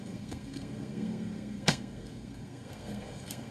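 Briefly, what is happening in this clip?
Scattered clicks, taps and small rattles of an amplifier board, its wires and hand tools being handled on a workbench.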